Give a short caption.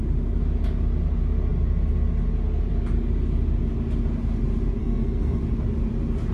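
Steady low machine hum holding one constant pitch, with a few faint clicks.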